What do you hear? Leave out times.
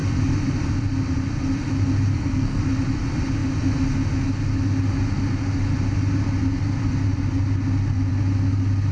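The Pratt & Whitney turboprop engine and propeller of a 750 hp Thrush crop duster running steadily in flight, heard from inside the cockpit as a loud, unbroken drone with a deep hum.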